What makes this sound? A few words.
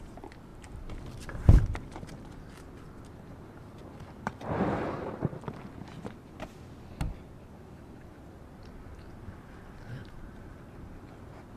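cooler zipper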